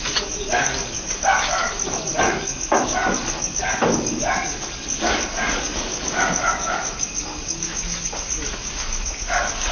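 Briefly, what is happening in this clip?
A cricket chirping in a fast, even, high-pitched pulse, with faint shuffles and soft knocks of people moving about.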